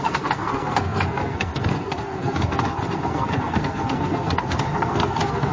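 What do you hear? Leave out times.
Miniature steam train running along the track, heard from a passenger car right behind the locomotive: a steady rumble of wheels on rail with frequent short clicks.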